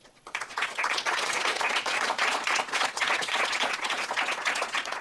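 Audience applauding, many hands clapping together, starting about half a second in.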